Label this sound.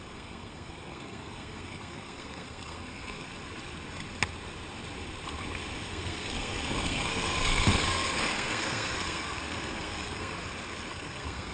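river rapids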